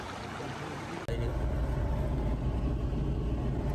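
Rushing water of a shallow flooded stream, then an abrupt switch about a second in to the steady low rumble of a pickup truck's engine heard from inside the cab.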